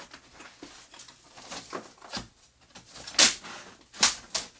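Kit wood strips and sheets being lifted out and set down on a workbench: irregular rustling with several wooden knocks, the two loudest clacks in the second half.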